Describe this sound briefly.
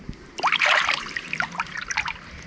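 Shallow river water splashing and sloshing around a large flathead catfish being released by hand.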